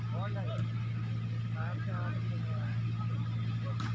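A steady low hum runs throughout, with a few distant voices calling out about half a second in and again around two seconds.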